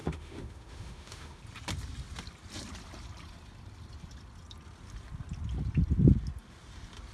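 Leftover waste water sloshing and gurgling through a corrugated RV sewer hose as it is handled and lifted to drain it, with a few knocks from the hose and a louder low rush of water about five and a half seconds in.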